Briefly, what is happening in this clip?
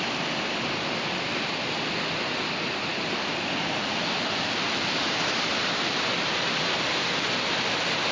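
Waterfall.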